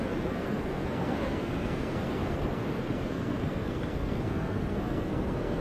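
Steady noise of sea surf washing up a sandy beach, mixed with wind rumbling on the microphone.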